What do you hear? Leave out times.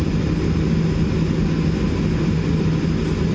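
Steady low rumble of a moving vehicle, with a constant low hum over it and no change in level.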